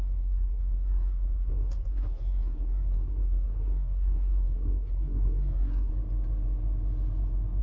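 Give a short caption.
Semi-truck's diesel engine running, heard from inside the cab as a steady low rumble.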